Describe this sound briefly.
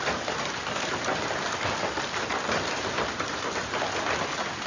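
Heavy hail falling: a steady, dense clatter of countless small impacts.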